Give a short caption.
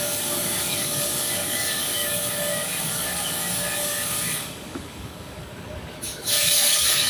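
Pressure washer running, its jet hissing as it sprays the front cover and grille of a window-type air conditioner.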